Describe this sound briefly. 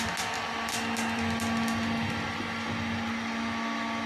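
Heat gun blowing steadily as it melts the edge of folded bubble wrap to seal it.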